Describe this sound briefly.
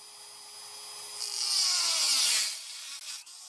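Handheld electric rotary tool whining at speed as it cuts into the time capsule's box.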